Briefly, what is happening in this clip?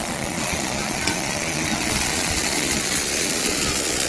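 Wind buffeting the microphone: a steady rush with an uneven low rumble, without a break.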